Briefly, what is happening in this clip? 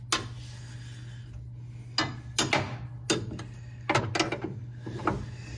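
Steel wrenches clicking and clinking on hydraulic line fittings as the fittings are tightened, in irregular sharp metallic ticks.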